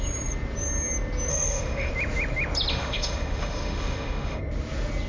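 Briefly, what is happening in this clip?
Outdoor garden ambience.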